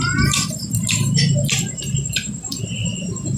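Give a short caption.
Eating by hand: scattered short clicks and smacks of chewing, with fingers working rice in a plastic food container.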